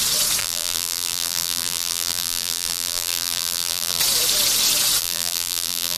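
Chicken pieces sizzling in hot oil in a wok, a steady crackling hiss, as they are stirred with a wooden spatula. The chicken is sautéing in its own fat and juices before any water is added.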